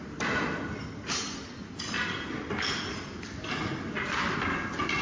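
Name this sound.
rolling pin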